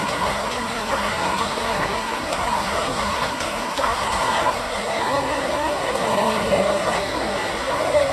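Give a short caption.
Electric hand mixer running steadily, its beaters working a crumbly flour mixture in a stainless steel bowl, with a few sharp clicks along the way.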